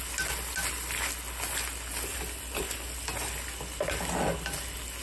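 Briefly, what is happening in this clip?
Wooden chopsticks stirring sliced bitter melon and scrambled egg in a nonstick frying pan: scattered light clicks and scrapes of the chopsticks against the pan over the sizzle of the frying.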